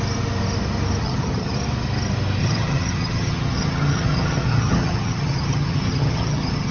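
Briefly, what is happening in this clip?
Insects chirping steadily in the background in a fast, even pulse.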